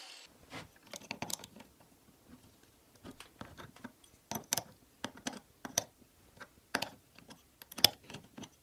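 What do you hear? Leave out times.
Angle grinder with an abrasive disc grinding down the axle nut and bolt end of a steel caster wheel.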